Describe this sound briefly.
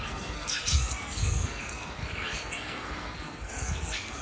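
A flock of American robins calling, with many short high chirps overlapping throughout.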